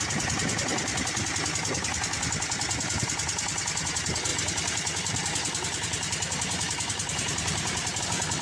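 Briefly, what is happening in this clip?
A small wooden boat's engine running steadily under way, a fast even chugging, with two brief breaks in the sound.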